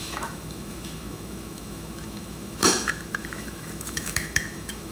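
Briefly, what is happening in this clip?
Green slime being squeezed out of its plastic container and stretched by hand: sticky squelches, crackles and clicks come in scattered bursts.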